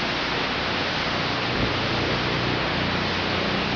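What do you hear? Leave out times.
Steady loud hiss of static from an analog satellite TV receiver's audio on a channel with no usable signal.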